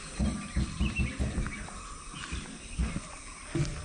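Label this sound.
bird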